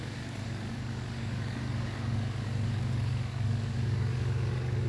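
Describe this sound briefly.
A 2002 Chevrolet Avalanche's V8 idling.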